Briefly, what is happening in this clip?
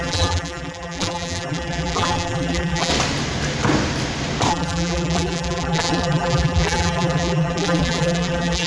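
Flat-soled leather boots trampling raw chicken pieces on a concrete floor.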